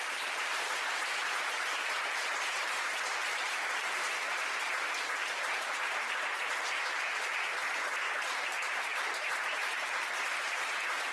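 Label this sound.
applause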